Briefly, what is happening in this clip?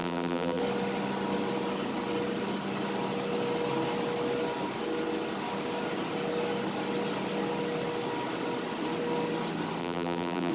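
Ship's engine-room machinery running loud and steady, with the Aalborg auxiliary boiler's burner firing: a dense noise carrying a few steady hums, a lower hum dropping in and out several times.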